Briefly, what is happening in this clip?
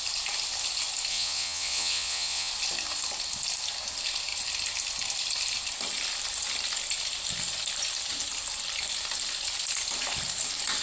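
Raw chicken pieces deep-frying in hot oil in a wok.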